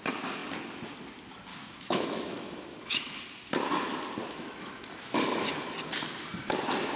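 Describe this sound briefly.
Tennis rally on an indoor hard court.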